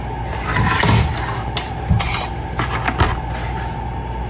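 Plastic clicks and knocks from a toy coffee maker and its small plastic cup being handled: one sharp clack about a second in, then a few lighter taps.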